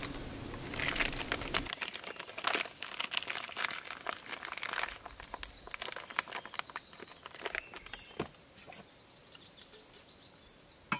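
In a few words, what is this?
bag crinkling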